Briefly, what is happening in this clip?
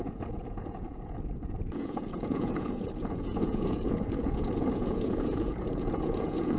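Steady scraping rumble of a towed sled sliding over snow-covered ice, heard from the sled itself.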